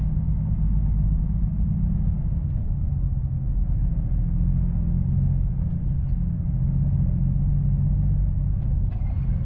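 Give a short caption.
Semi truck's diesel engine heard from inside the cab, running steadily as the truck drives.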